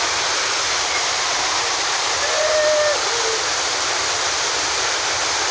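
Waterfall pouring onto rocks and into a pool, a loud, steady rush of water.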